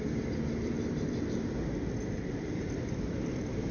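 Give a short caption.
Inside a moving car: steady low engine and road rumble, with a faint low hum that comes and goes.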